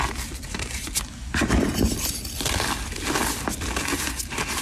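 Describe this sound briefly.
Hands squeezing and crushing chunks of gym chalk in a bowl of loose chalk powder: irregular dry crunches and crackles with a soft powdery rustle between them.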